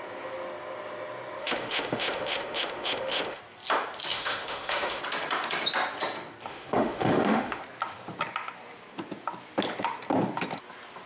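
A ratchet clicking in two quick runs, then several louder knocks and clatters of metal tools and parts, as a snowmobile is fastened to a dynamometer.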